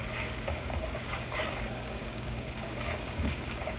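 Paper napkins rustling as they are handled and shuffled, a few short rustles over a steady low hum.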